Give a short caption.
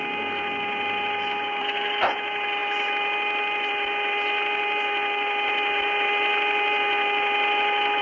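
Radio-channel static: a steady hum over hiss, slowly growing louder.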